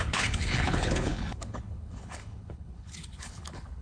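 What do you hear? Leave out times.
Handling noise from a small-parts drawer being opened and searched.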